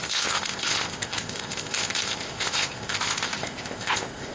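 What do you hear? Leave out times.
Foil trading-card pack wrapper crinkling and tearing as it is opened, with cards being handled.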